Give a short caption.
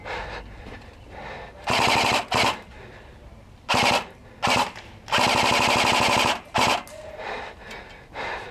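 Airsoft AK-pattern rifle firing full-auto bursts: about six rapid bursts.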